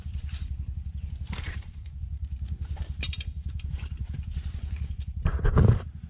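A steady, evenly pulsing low throb like a small motor running, under footsteps and brushing through mangrove roots and mud, with a louder thump about five and a half seconds in.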